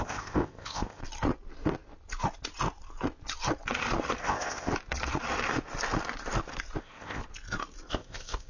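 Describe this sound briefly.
Hard ice chunks being bitten and chewed close to a clip-on microphone: a dense run of sharp, crackling crunches that keeps going.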